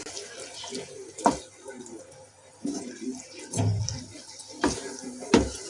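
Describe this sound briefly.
Paneer cubes being stirred in hot sugar syrup in a pan with a wooden spatula: a low hiss of the simmering syrup, broken by several sharp knocks of the spatula against the pan.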